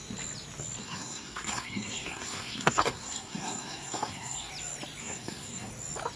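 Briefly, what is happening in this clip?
Outdoor ambience of birds chirping, many quick high chirps, over a steady, finely pulsing high-pitched trill. Scattered clicks and knocks come through it.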